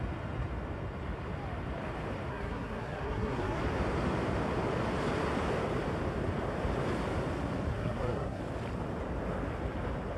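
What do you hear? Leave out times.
Pacific surf breaking and washing up the beach as a steady rush of white noise.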